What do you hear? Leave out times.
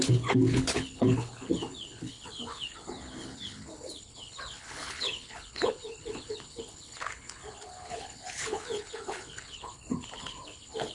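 Chickens clucking.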